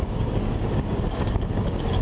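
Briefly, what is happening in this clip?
Small engine of an off-road buggy under way on a gravel road, its note rising and falling as the throttle is opened and eased off again several times.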